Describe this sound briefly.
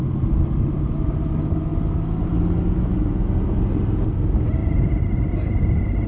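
Motorcycle on the move: a loud, steady low rumble with the engine note climbing slowly.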